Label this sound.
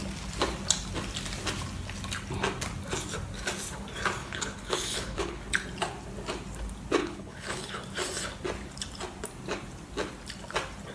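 chewing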